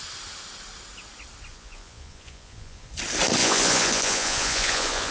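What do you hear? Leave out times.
A few faint bird chirps.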